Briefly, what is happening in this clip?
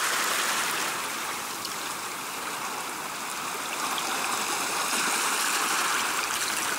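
Sea water lapping and splashing.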